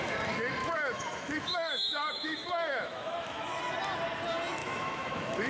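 Basketball game play in a gym: sneakers squeaking on the court in short bursts, mostly between a half and three seconds in and again at the end, with a basketball bouncing and spectators' voices echoing around the hall.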